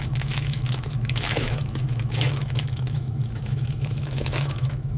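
Pokémon trading cards and their foil booster-pack wrappers being handled: crinkling and rustling in uneven bursts, with a few light clicks.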